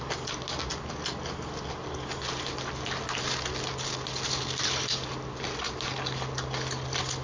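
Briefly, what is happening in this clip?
Close-miked chewing of a leaf-wrapped bánh xèo.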